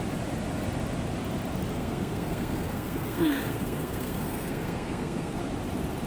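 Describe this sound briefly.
Steady rushing noise of a fast zipline ride: wind buffeting a handheld phone's microphone while the trolley runs along the cable.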